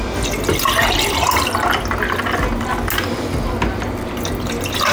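Lemon water being poured from a plastic pitcher into glass mugs over ice: a steady splashing pour with a few brief clinks.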